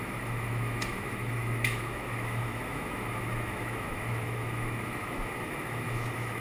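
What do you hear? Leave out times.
Air spray gun hissing steadily as it atomizes paint onto a car's body panel.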